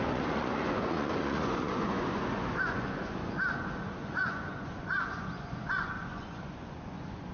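A bird calling five times in an even series, about one call every 0.8 s, starting about three seconds in.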